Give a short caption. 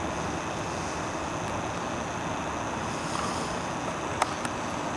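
Steady outdoor background rumble.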